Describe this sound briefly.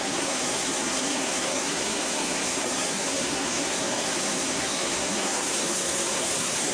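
Hyundai Kia SKT-250MS CNC turning center running with a steady machine hum.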